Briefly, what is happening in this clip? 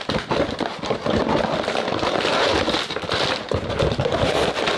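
Sealed plastic bags of LEGO Technic parts rustling and crinkling as they are shaken out of a cardboard box, with many small clicks throughout.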